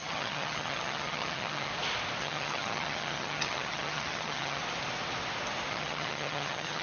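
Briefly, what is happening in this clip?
Kimchi, bean sprouts and meat sizzling steadily on a hot tabletop barbecue griddle over a portable gas burner. A few sharp clinks of metal tongs come through.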